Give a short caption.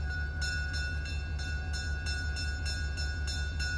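EMD GP35 diesel-electric locomotive with a turbocharged 16-cylinder engine, running steadily while standing. It makes a deep, evenly pulsing throb with a steady high whine above it.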